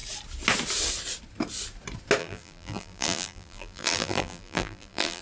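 Clear plastic compartment organiser box being handled and turned over: irregular sharp plastic clicks and knocks, with a brief rustle of the bagged components inside sliding about half a second in.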